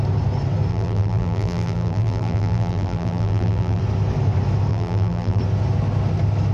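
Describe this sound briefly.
Semi truck's engine drone and road noise heard inside the cab while cruising at highway speed: a steady low hum under an even rush of tyre and wind noise.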